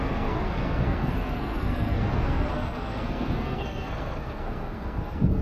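Steady traffic and road noise on a rain-wet city street, heard from a moving bicycle, with a short thump near the end.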